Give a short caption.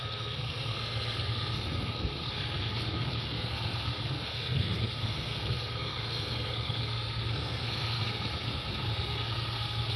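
8070 rice combine harvester running steadily as it cuts standing paddy: a low engine drone with a faint higher whine, growing a little louder as the machine comes closer.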